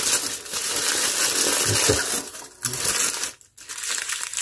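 Wax paper crinkling and rustling as it is unwrapped from a straight razor, in stretches with a couple of brief pauses.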